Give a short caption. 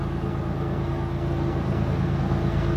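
Lead GE ES44C4 diesel locomotives of an approaching freight train, their engines running with a steady low drone that grows steadily louder as they near.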